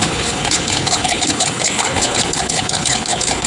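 Metal spoon beating eggs in a stainless steel mug: a rapid, even clinking of the spoon against the mug's sides, several strikes a second, each with a short metallic ring.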